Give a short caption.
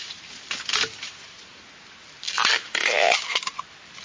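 Several bursts of crunching and crackling as dry bamboo stems and leaf litter are handled and broken.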